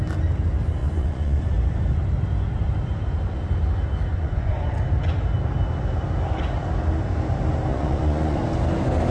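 Steady low rumble of a long freight train rolling slowly past, growing a little louder near the end.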